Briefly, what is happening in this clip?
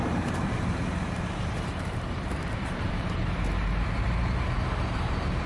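Busy road traffic: cars and lorries going past with a low heavy-engine hum.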